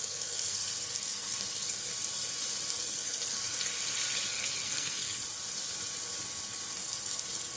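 Sliced onions sizzling in hot oil in a pressure cooker: a loud, steady hiss that slowly eases off. A short click near the end.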